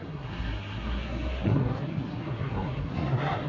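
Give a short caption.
Diesel truck engines running as the trucks drive up a steel ferry loading ramp.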